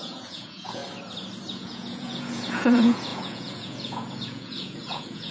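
Backyard chickens: a steady run of high chirps, several a second, with one short louder call about two and a half seconds in.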